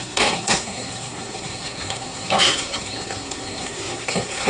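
Metal strainer and spatula clinking against a kadai as soaked paneer cubes are added to the curry: two sharp clinks in the first second, a louder one about halfway, and a few lighter taps near the end.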